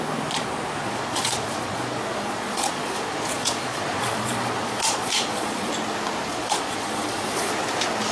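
Scattered sharp clicks and snaps of a young yellow Labrador retriever biting and chewing at a dry stick, about seven in all, with the loudest pair close together about four and a half seconds in, over a steady faint hiss.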